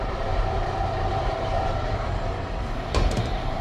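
Small electric cement mixer running with a steady low hum and hiss, its drum churning custard as liquid nitrogen is poured in to freeze it. A short clank about three seconds in.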